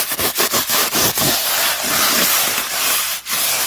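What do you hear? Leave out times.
Fingers rubbing and crumpling a thin white foam sheet.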